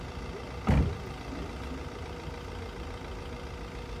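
A car door shut once about a second in, a single sharp bang, over steady low street traffic noise.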